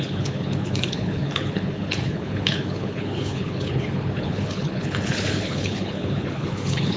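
A steady low hum throughout, with scattered small clicks and soft squishy handling sounds as food is picked at on a plate.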